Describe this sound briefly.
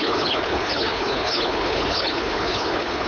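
The Doubs river running steadily over shallow stony riffles, a constant rushing of water.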